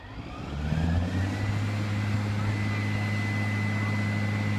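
Airport crash-rescue fire truck's diesel engine revving up about a second in, then holding a steady high-rpm drone with a steady high whine above it, as it drives the water pump feeding the roof turret's stream.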